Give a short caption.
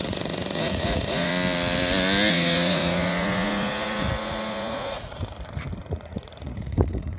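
Toyan four-stroke model engine in an RC truck running and revving, its pitch repeatedly climbing and falling back as the throttle is worked.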